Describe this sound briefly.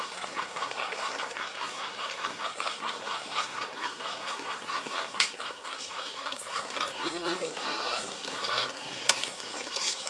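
Indistinct voices talking in the background of an outdoor cooking scene, with occasional clinks of a metal spoon against a steel pot.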